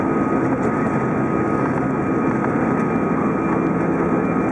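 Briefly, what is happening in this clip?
Airbus A320's jet engines running steadily, heard inside the cabin over the wing as the airliner taxis: an even rush of engine noise with a high whine holding at one pitch.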